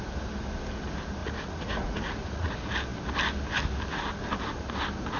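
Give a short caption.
Heart-shaped biscuits set down on chocolate whipped cream with a couple of light taps.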